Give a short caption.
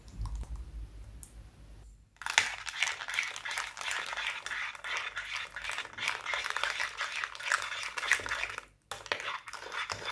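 Slime being mixed and squeezed by hand with powder worked into it.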